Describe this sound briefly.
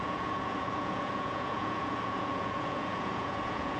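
An 80-year-old Axelson gear-head engine lathe running steadily, its headstock gears giving a constant high whine over a mechanical hum.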